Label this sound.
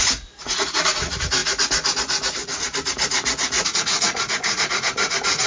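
sanding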